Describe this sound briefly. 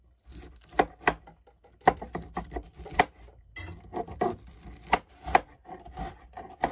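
Kitchen knife chopping vegetables on a wooden cutting board: zucchini, cauliflower and bell pepper.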